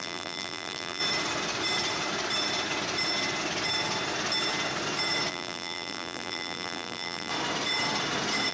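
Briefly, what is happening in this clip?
Grade-crossing warning bell ringing in a steady repeating ding, over the low running of a diesel locomotive slowly pulling a passenger train toward the crossing, its sound growing gradually louder.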